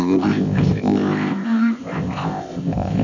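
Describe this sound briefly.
Lions and an elephant roaring in a confrontation.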